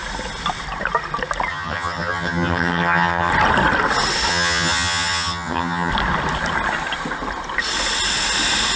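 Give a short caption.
Scuba diver breathing underwater through a regulator.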